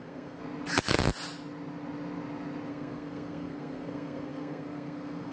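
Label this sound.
welder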